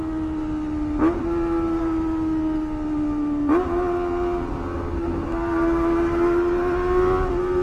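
Kawasaki ZX-25R's 250 cc inline-four engine running high in the revs, its note sliding slowly down as the bike slows. It breaks off sharply twice, about one and three and a half seconds in, each time coming back slightly higher: downshifts, the gear display dropping from fifth. Near the end the note rises a little and grows louder as the throttle opens again.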